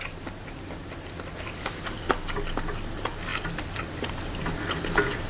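A person chewing a mouthful of rice with crunchy fried-garlic chili crisp: irregular small crunches and clicks from the mouth.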